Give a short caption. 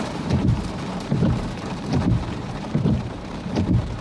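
Heavy rain on a car's windshield and body, a steady hiss.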